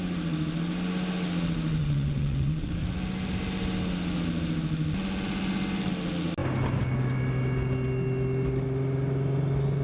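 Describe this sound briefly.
Turbocharged RB25DET straight-six running on its new coil-on-plug ignition. It idles with its revs wavering.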